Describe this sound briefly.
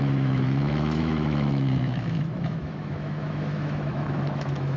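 Nissan 370Z's 3.7-litre V6 exhaust pulling hard through the gears.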